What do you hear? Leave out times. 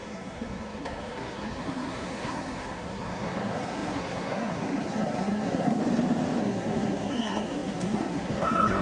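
Tram running along its rails.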